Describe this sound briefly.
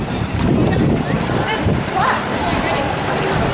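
Water splashing and running in a shallow fountain pool as people wade through it, with wind rumbling on the microphone in uneven gusts.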